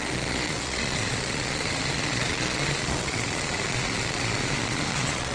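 Automatic car washing machine running: a steady low motor hum under a wash of hiss, with a brief rushing burst near the end.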